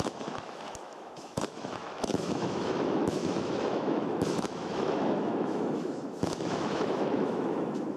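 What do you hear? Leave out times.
Jorge Super Show 6 (JW91) 30 mm firework battery firing.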